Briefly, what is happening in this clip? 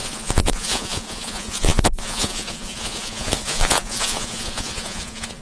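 Plastic bubble wrap being squeezed and twisted by hand.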